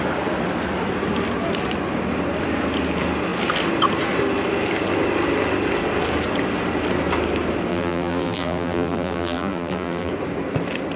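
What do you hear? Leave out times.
Close-miked eating by hand: chewing of rice and fish, wet squishing as the fingers mix and gather rice, and small clicks against a steel plate.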